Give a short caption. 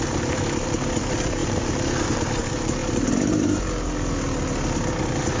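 Single-cylinder enduro dirt bike engine being ridden along a rough trail.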